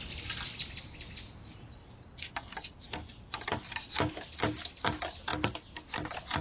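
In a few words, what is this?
hand saw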